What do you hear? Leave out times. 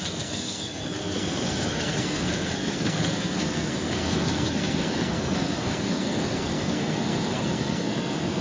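Indian diesel freight train passing close by: the locomotive goes past first.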